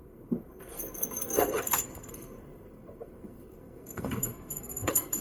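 Metal coax connectors clinking and rattling as they are handled and fitted to a Bird 43 wattmeter's coax sockets. It comes in two bouts, about half a second in and again near the end.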